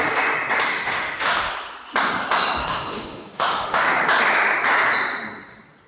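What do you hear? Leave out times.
A rapid clatter of sharp taps and knocks echoing around a large hall.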